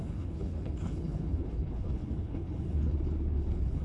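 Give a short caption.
Volkswagen car's engine idling, a steady low rumble heard from inside the cabin, with a few light clicks and knocks.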